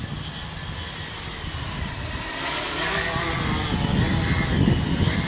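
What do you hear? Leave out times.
A tricopter's three brushless 2216 900 kV motors with 8x4.5 carbon-fibre propellers buzzing in flight, the pitch wavering up and down with throttle changes.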